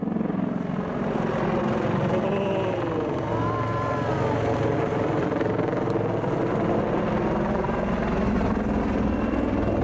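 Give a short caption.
AgustaWestland AW159 Wildcat helicopter flying a display pass, its rotors and twin turboshaft engines giving a steady, loud sound. The pitch bends slowly as it moves past.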